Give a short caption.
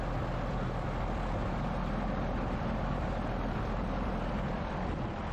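Cessna 175's piston engine and propeller running on a ground run.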